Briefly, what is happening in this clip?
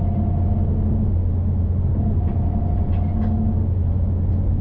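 Steady low drone of a city bus's engine and tyres, heard from inside the cabin while it drives through a road tunnel. A faint whine comes and goes over it, with a few light rattles scattered through.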